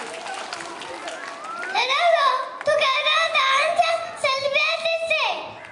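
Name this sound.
applause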